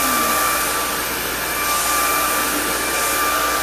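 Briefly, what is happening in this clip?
Handheld hair dryer running steadily while blow-drying hair: a constant rush of air with a steady high whine from the motor.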